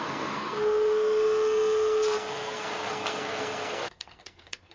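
Electric hand dryer blowing, a steady rush of air with a motor whine that sounds strongest from about one to two and a half seconds in. It cuts off abruptly near the end, leaving only a few faint small clicks.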